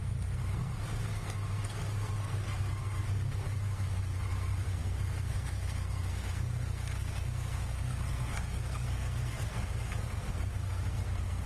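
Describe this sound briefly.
Steady low rumble with no break in level.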